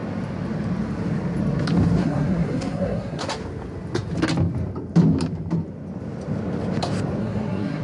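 Inside an R160 subway car: the steady rumble of the train on the tracks, broken by several sharp clacks and rattles, the loudest about halfway through.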